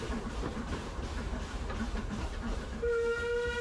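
A narrow-gauge steam train running, its wheels rattling on the rails under a steady rumble with a regular beat. About three seconds in, the locomotive's steam whistle starts one long steady note.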